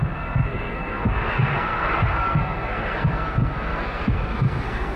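A twin-engine jet airliner taking off: the engines give a rushing whine whose tone slowly falls. Under it runs a regular pulse of low thumps, about two a second, like a heartbeat.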